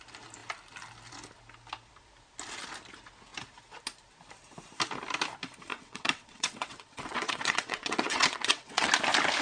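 Foil flameless ration heater bag crinkling as its top is folded shut and the bag is handled, growing from scattered crackles into a loud, continuous crinkle in the last few seconds. At the start there is faint pouring as water goes into the bag from a plastic bottle.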